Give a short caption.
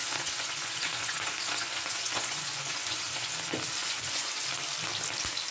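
Cut green beans sizzling in hot ghee in a kadai, with scattered pops and the scrape and tap of a spatula stirring them now and then.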